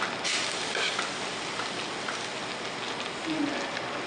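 A steel ladle stirring a pan of tteokbokki, clinking and scraping against the pan a few times in the first second, over a steady background hiss.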